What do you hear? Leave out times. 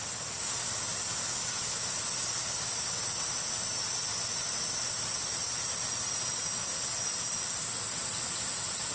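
Steady high-pitched insect chorus.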